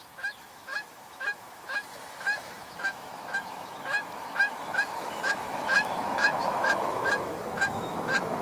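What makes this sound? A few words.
bird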